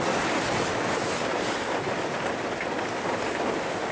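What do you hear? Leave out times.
Steady rain falling on the roof of a VW camper van, heard from inside, with a few swishing rustles of bedding as someone shifts under it.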